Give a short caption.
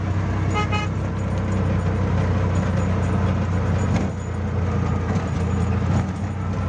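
Auto rickshaw engine running steadily under way, heard from inside the cab.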